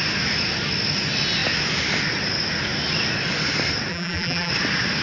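Steady outdoor field ambience: a low rumble with a thin, steady high drone over it and no clear events.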